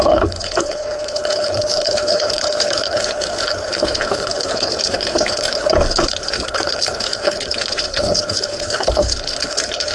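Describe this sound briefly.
Water heard from underwater through the camera housing at the surface.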